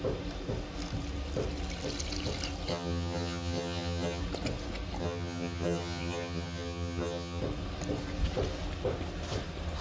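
Dog lapping milk from a shallow plastic tray, with an even rhythm of about two to three wet laps a second.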